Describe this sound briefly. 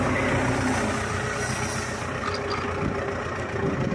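Wheeled tractor's diesel engine running steadily as it drives along, its rear-mounted rotary brush sweeping snow off the pavement in a steady rushing noise.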